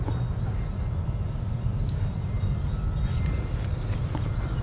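Steady low rumble of wind on the microphone, with faint scattered ticks and rustles from dogs moving about on the grass.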